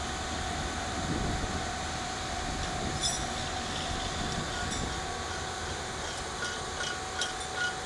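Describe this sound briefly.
Tracked soil-nail drill rig running.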